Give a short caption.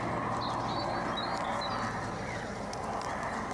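Eurocopter EC135 P2 helicopter flying over, its four-blade main rotor beating steadily, fading slightly as it moves away.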